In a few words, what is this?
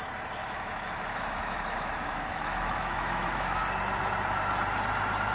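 truck engine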